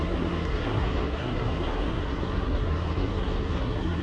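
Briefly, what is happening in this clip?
Wind buffeting the microphone over the steady engine and road noise of a motorbike underway.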